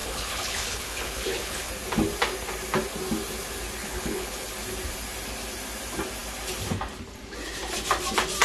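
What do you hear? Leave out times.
Hot oil hissing and sizzling in a frying pan as spoonfuls of gulgula batter are dropped in to deep-fry, with a few light clicks of the spoon.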